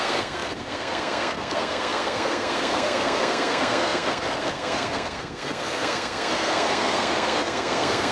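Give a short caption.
Ocean surf breaking on a sandy beach.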